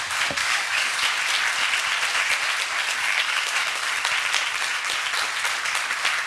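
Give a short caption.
Audience applauding.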